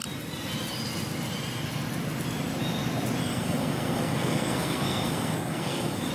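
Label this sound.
ambience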